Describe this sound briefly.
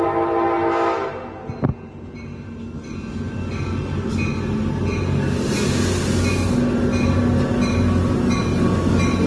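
Passenger train arriving at a station.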